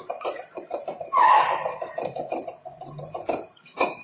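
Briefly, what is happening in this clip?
Glass jar of 2,4-D solution being swirled on the countertop to dissolve the last of the powder.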